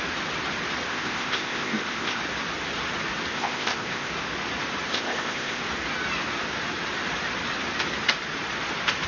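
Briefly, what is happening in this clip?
Steady rain falling, an even hiss with no breaks.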